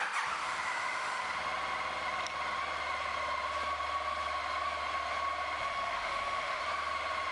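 2006 Honda ST1300's 1261 cc V4 engine starting up and settling within about a second into a steady idle, with a steady whining tone over the low engine pulse.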